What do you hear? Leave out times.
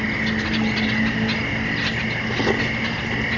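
Night chorus of crickets: a steady, unbroken high-pitched trill with faint scattered ticks.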